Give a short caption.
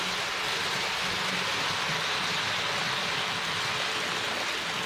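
HO-scale model trains running on the layout: a steady hissing rattle of small metal wheels rolling over the track, with the low hum of the locomotive motors underneath.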